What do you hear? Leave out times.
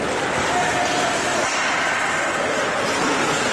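Ice hockey play in an indoor rink: skates scraping the ice and sticks, puck and boards clacking and knocking in quick irregular hits, with voices of players and spectators calling out at times.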